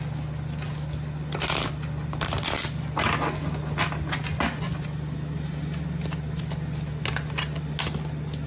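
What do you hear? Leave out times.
A deck of oracle cards shuffled by hand, the cards sliding and clicking against each other.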